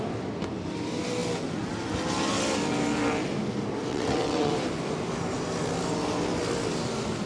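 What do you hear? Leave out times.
360 wingless sprint cars' V8 engines racing, rising and falling in pitch as they accelerate and lift through the turns, with louder swells each time cars pass close by.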